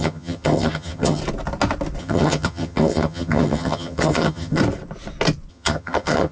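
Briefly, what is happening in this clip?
Hands refitting plastic socket fittings and their cover plates into a caravan's plastic wall trim: irregular clicks, knocks and snaps of plastic parts being pressed into place, with handling rustle between them.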